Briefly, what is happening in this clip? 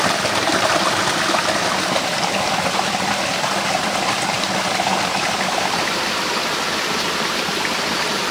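Shallow forest stream running over rocks, a steady rushing hiss.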